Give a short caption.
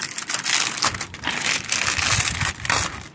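Plastic shrink-wrap on a DVD case being slit and peeled off, crinkling and crackling irregularly.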